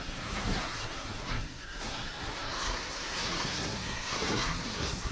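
Wind buffeting the microphone over small waves washing onto a pebbly beach, coming in uneven gusts.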